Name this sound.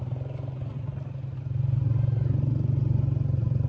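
motorcycle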